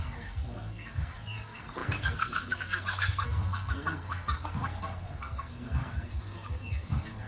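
Chickens clucking, with a quick run of clucks in the middle. A high, thin, falling chirp repeats about every half second throughout.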